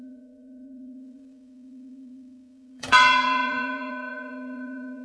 Rue de l'Église, Fontaine-Simon, France - Fontaine Simon - Église Notre Dame
Fontaine Simon (Eure et Loir)
Église Notre Dame
Le Glas